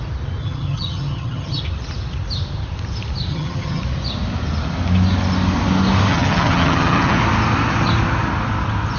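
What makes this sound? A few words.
car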